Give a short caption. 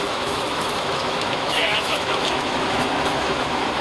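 Fire engine's diesel engine running steadily beside a hydrant.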